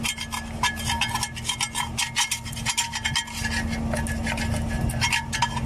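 Screwdriver scraping and clicking against a steel disc-harrow blade, cleaning around its bolt fixing, with the disc ringing briefly at each knock. The scraping stops shortly before the end, over a steady low hum.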